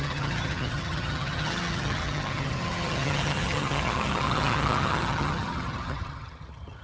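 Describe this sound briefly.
Diesel engine of an Iveco city bus running at a stop, with several hisses of compressed air from its brakes and doors.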